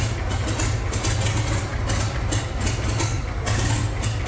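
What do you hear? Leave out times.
Antique crawler tractor's engine idling steadily, running for the first time in 50 years.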